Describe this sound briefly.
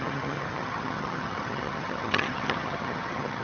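Truck crane's engine running steadily under a constant noisy hum.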